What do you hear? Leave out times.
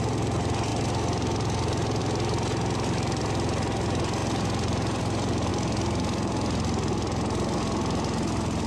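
John Deere 140 garden tractor's engine running steadily while the tractor drives and mows with its deck lowered, an even unbroken engine note with no change in speed.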